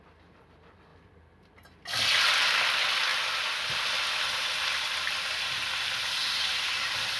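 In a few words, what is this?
frying food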